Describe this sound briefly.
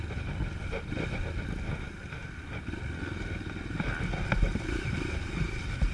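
Off-road dirt bike engines running at idle or low speed with a steady rumble.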